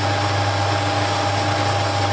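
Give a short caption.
Harrison L5 metal lathe running steadily with a low hum and a steady whine, turning a bar down in a cut.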